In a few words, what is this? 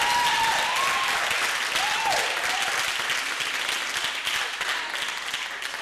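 audience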